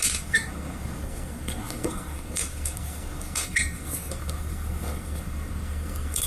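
A few sharp clicks and light taps, scattered irregularly, over a faint low hum.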